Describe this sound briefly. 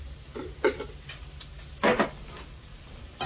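Kitchen clatter of a glass jar and utensils: a few light clinks and knocks.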